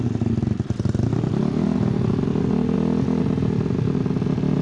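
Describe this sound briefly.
Yamaha Vega ZR motorcycle engine, bored up to 160cc, running steadily through a C2speed silent-type exhaust.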